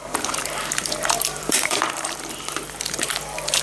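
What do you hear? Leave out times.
Scattered light clicks and knocks of kitchen utensils against a cooking pot of soup.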